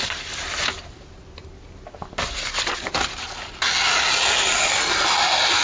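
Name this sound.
knife cutting paper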